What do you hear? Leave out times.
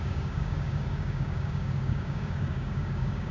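Steady low engine rumble heard from inside a car, with no change in pitch or level.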